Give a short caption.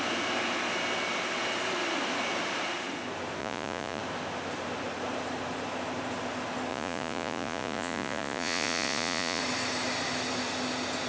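EF65 electric locomotive moving slowly along a station platform at the head of a train of 14-series coaches, with a steady electric hum.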